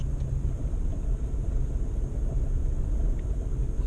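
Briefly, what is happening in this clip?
Off-road vehicle engine running steadily while driving a rough mountain road: a continuous low drone, with a few faint clicks and knocks and one brief higher scrape.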